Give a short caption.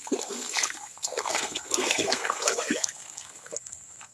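Shallow river water splashing and trickling in irregular bursts as a small caught fish is put into a mesh keep net standing in the stream.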